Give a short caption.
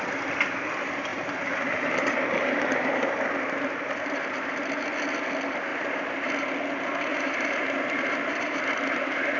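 TT-scale model train running, heard from on board one of its freight wagons: a steady running noise of wheels on track and the locomotive drive.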